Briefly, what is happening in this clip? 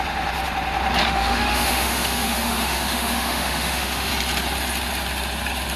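Soviet T-150 tractor's six-cylinder diesel engine running steadily under load as it pulls a disc harrow set deep through sunflower stubble.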